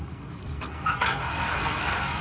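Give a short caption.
Steady low rumble of an indoor shooting range.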